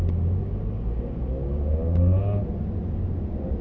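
Bus engine running with a steady low rumble as the bus drives in traffic, with a rising whine partway through as it picks up speed. Two faint clicks.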